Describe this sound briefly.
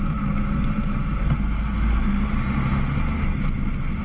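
Motorcycle engine running while riding along, recorded from on the bike. The sound is loud and steady, and the engine pitch rises briefly a few times through the bends.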